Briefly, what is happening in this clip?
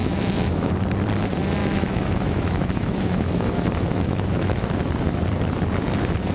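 Motors and propellers of a DJI quadcopter drone, heard from the camera mounted on the drone itself: a loud, steady hum with wind rushing over the microphone.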